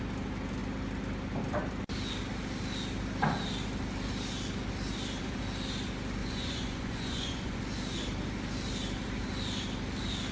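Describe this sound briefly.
Steady low mechanical hum.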